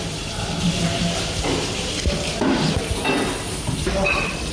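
Hands mixing and squeezing maize-flour dough in a steel pot: a steady crumbly squishing, with a few sharp knocks, the loudest just past halfway through.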